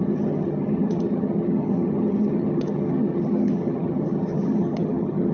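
Steady low background hum with a few faint, short ticks scattered through it.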